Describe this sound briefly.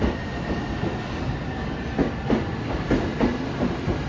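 A 15-car JR East electric commuter train pulling out of the station.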